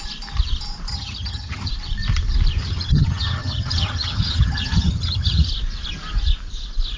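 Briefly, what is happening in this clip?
Bells on a moving herd of goats and donkeys, clanking and ringing steadily with many small jingles.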